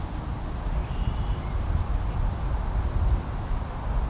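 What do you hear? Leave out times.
Low, steady rumble of wind on the microphone.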